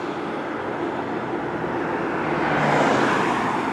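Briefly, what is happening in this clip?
Street traffic.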